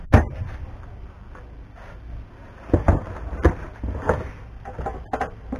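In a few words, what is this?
cordless drill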